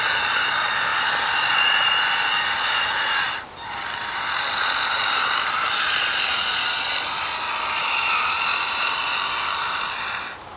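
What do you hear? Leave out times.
Whine of the electric motor and gear drivetrain of a radio-controlled rock crawler on an HPI Crawler King chassis as it drives.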